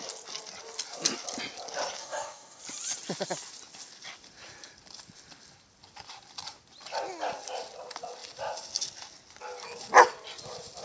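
An American Staffordshire Terrier growling as it chases and bites a bicycle tire swung on a rope, in irregular bursts, with one loud sharp sound about nine and a half seconds in.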